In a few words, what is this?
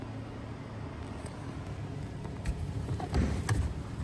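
car door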